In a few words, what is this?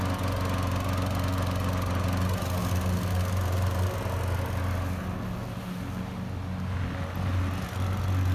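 lawn mower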